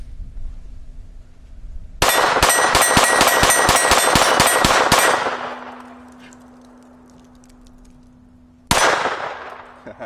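Walther PPK/S .22 LR pistol fired unsuppressed in a rapid string of shots lasting about three seconds, then one more sharp bang about three and a half seconds later.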